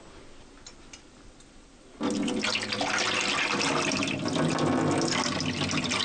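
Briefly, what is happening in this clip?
Water running and pouring into a stainless-steel kitchen sink while seeds are rinsed in a blender jar, with the chaff and soapy saponin water poured off.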